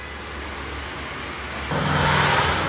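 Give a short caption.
Distant city traffic noise.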